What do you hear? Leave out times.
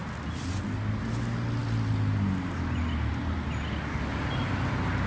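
Road traffic: cars driving past one after another with a steady wash of tyre and engine noise that swells and fades.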